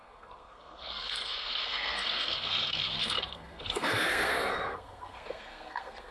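A hooked brown trout thrashing and splashing at the water's surface as it is played on a fly rod, with the biggest splash about four seconds in, after a couple of seconds of steady hiss.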